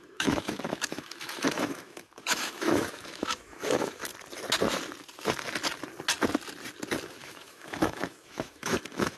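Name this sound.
footsteps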